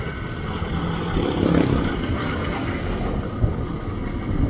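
Motorcycle engine running while riding along a road, mixed with wind and road noise. Two brief hissing swells come about two and three seconds in.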